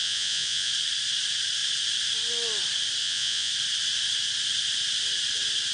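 Steady high-pitched drone of insects in the forest canopy. About two and a half seconds in, one short hooting call rises and falls in pitch over about half a second. A few fainter short calls follow near the end.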